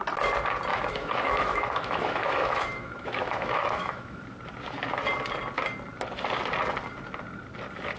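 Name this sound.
walnuts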